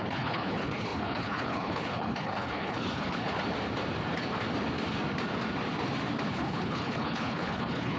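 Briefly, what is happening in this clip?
Passenger train running through a railway tunnel.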